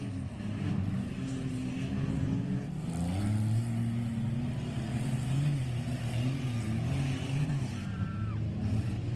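Several off-road derby cars' engines running hard on a dirt track, their pitch rising and falling as the drivers rev and let off.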